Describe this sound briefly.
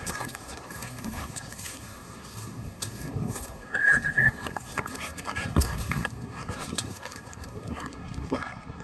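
A young dog playing with a tennis ball, with irregular snuffling and rustling in grass and leaves.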